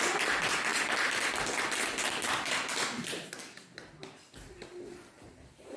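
A small audience clapping, individual claps distinct, dying away about three and a half seconds in; then only faint scattered noises.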